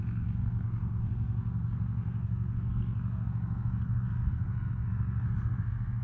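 A steady low rumble with a faint hum in it, unchanging throughout.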